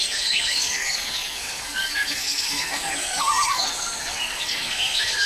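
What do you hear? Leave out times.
A dense chorus of many forest birds chirping, whistling and calling over one another.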